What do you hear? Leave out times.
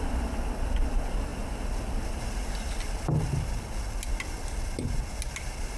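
Nagant M1895 revolver being unloaded by hand: scattered small metal clicks and ticks as the cases are pushed out of the cylinder through the loading gate.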